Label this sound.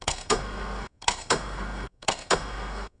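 mechanical clicking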